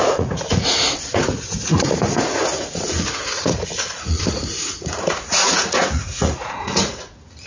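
Stiff sailcloth rustling and crinkling as it is handled and creased into a fold by hand, with scattered knocks and taps, going quiet briefly near the end.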